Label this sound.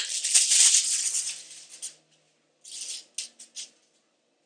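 foil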